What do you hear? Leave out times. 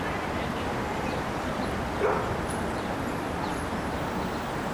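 Steady hiss of outdoor background ambience.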